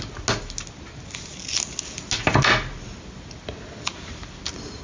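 Scissors and crafting paper handled at a table: a few short, sharp snips and clicks with brief rustling, the loudest about two and a half seconds in.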